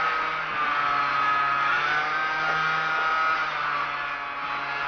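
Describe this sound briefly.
Electric hair clippers buzzing steadily while shaving a man's head, the pitch wavering slightly as they work through the hair.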